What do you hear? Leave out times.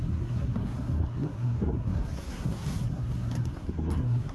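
Wind buffeting the microphone on the deck of a gaff-rigged sailing boat as the mainsail is lowered, a steady low rumble with short knocks and rustles of canvas and rope throughout.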